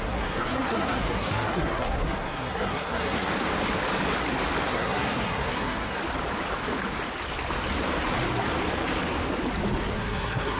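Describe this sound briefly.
Sea waves washing against shoreline rocks.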